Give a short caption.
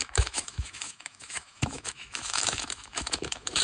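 Foil trading-card booster pack (Panini Adrenalyn XL Premier League) being torn open and crinkled by hand.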